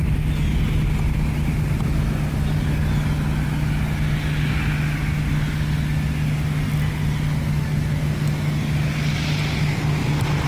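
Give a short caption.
Jabiru J230 light-sport aircraft's propeller engine droning steadily as it comes in low to land.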